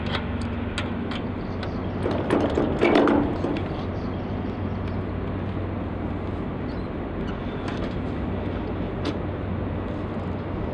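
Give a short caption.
Steady low engine-like hum under outdoor noise, broken by a few sharp knocks.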